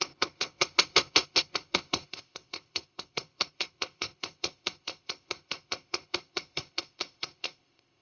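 Small hammer tapping a steel stamping punch to strike a birthday mark into the back of a metal pendant: an even run of about forty light metallic taps, roughly five a second, that stops abruptly near the end.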